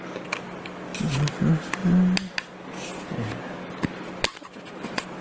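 Several sharp clicks from ear-cleaning tools working on earwax, the two loudest about halfway through and two-thirds of the way in. A low voice murmurs briefly in between.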